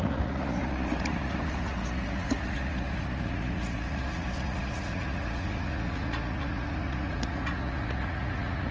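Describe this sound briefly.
Mini excavator's diesel engine running steadily.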